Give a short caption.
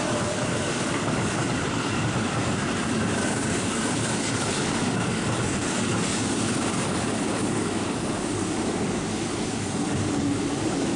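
Electric commuter trains at a station.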